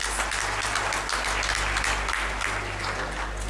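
Audience applauding in a hall: a dense patter of hand claps with a few louder individual claps standing out, easing slightly toward the end.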